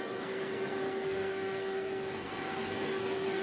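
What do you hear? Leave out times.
PESA Elf electric multiple units in an underground station: a steady electric hum with a slowly pulsing tone and overtones.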